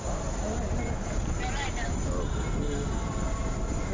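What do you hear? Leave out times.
Steady low rumble of outdoor traffic with wind on the microphone, and people talking faintly in the background.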